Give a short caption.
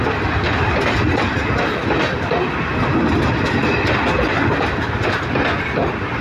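Class S10 diesel multiple unit passing at speed close by a platform: a steady rolling rumble of carriage wheels, with repeated clacks as the wheels cross rail joints.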